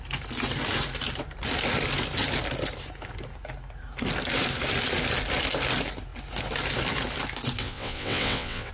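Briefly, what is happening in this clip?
Costume jewelry jingling and clinking as a hand rummages through a tangled pile of metal chains, beads and faux pearls, in irregular bursts of small clicks with short pauses between.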